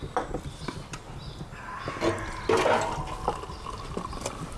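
Liquid poured from a clay jug into a glass, running steadily for a couple of seconds in the middle, among a few light knocks and clinks of the jug and glass being handled.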